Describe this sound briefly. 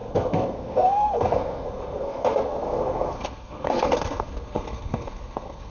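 Skateboard wheels rolling on concrete.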